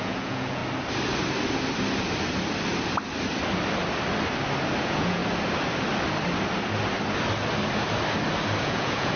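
Steady rushing of a waterfall and a rocky mountain stream, water pouring over boulders.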